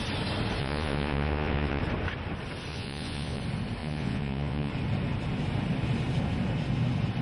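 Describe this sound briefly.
Steam locomotive running, heard from inside its cab: a steady loud rumble and clatter of the engine and wheels.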